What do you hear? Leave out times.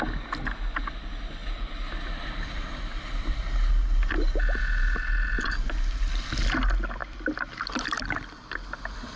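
Sea water sloshing and splashing against a GoPro's waterproof housing held at the surface, with a constant low rumble and irregular sharp splashes.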